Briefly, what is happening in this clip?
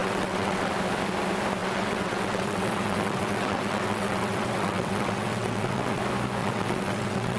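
An engine droning steadily at a constant pitch, with wind rushing over the microphone.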